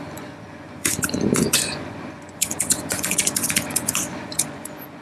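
Typing on a computer keyboard: a short run of keystrokes about a second in, then a longer, quicker run from about two and a half seconds to about four seconds in.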